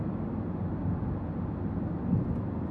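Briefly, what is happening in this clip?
Road and engine noise inside a moving car's cabin: a steady low rumble of tyres and engine, with a few short knocks now and then.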